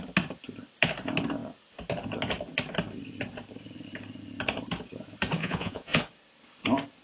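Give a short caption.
Typing on a computer keyboard: irregular runs of quick keystrokes with short pauses between them, as shell commands are entered.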